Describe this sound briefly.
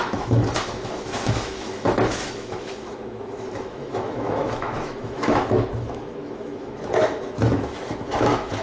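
Cardboard trading-card hobby box being opened and its foil card packs handled: a run of irregular rustles, scrapes and foil crinkles, with a few louder crackles, over a faint steady hum.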